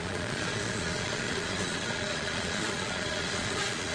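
A long string of coal hopper cars rolling past close by: a steady rumble and rattle of steel wheels on the rails.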